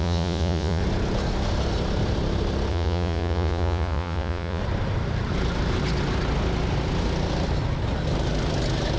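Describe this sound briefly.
Racing kart engine heard on board, running hard at high revs throughout. Its pitch dips and climbs again a few times with the throttle through the corners.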